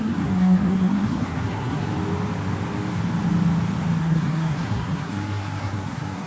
White Bear Lake City Hall - Outside City Hall
Ambient sounds outside of the White Bear Lake City Hall. Highway 61 traffic, people coming and going from city hall, and the clock tower chiming can all be heard.